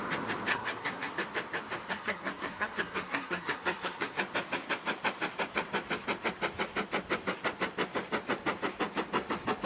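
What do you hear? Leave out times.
GWR Large Prairie No. 4144, a 2-6-2 tank steam locomotive, approaching under steam, its chimney exhaust beating in a rapid, even rhythm that grows steadily louder as it nears.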